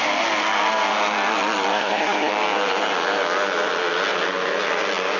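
A pack of 250cc winged micro sprint cars racing on a dirt oval, several engines at once, their pitch rising and falling as they rev through the turns.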